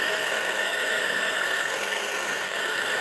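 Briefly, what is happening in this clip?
Single-phase electric motor of a wheeled furrow cutter running steadily under load, its blade digging a furrow in the soil. It gives a steady whine made of several high tones over a noisy rush, with no change in speed.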